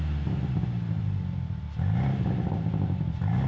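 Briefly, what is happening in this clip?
Tuned Mercedes-Benz C200 (W205) turbocharged four-cylinder petrol engine through an Armytrix exhaust, revved in a string of quick blips with sharp pops between them.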